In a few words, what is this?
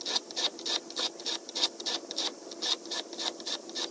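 sharpening stone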